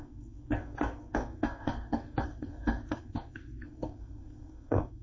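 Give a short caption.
Plastic ground-cinnamon shaker jar being shaken and tapped to sprinkle cinnamon.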